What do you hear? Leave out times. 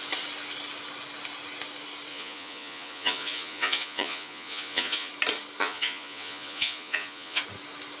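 Chopped onions and green chillies sizzling in oil in a steel kadai while being stirred.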